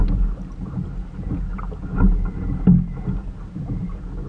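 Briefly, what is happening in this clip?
Wind and water against a kayak on the open sea, a steady low rumble, with a few short knocks and clicks from handling on board.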